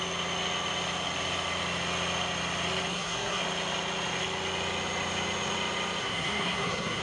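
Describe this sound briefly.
Cummins M11 10.8-litre inline-six diesel of a 1997 Ford LT9513 semi tractor running steadily as the truck drives slowly.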